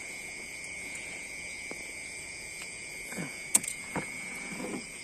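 A steady chorus of night insects, crickets among them, trilling high and unbroken. Over it come a few short knocks and rustles as a wet fishing net is hauled into a wooden boat, with one sharp click shortly before the end.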